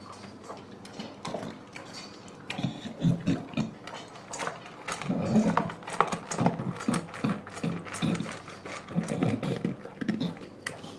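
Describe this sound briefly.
English bulldog eating dry kibble from a stainless steel bowl: rapid crunching and clicking of kibble against the metal, broken several times by bouts of loud, noisy breathing.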